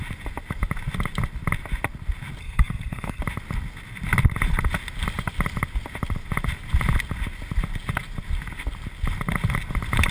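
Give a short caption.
Cube LTD Pro mountain bike ridden fast over boardwalk planks and dirt trail: tyres rumbling and the bike rattling and clattering over bumps, with a few sharp, louder knocks, and wind buffeting the microphone.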